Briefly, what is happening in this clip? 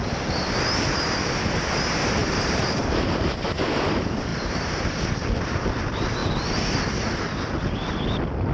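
Strong wind rushing over the microphone of a skier's body-worn camera at speed, mixed with skis scraping over packed, groomed snow.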